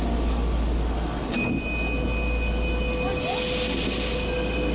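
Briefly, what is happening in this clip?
Tokyo Metro 02 series train with permanent-magnet (PMSM) traction motors pulling away from a station.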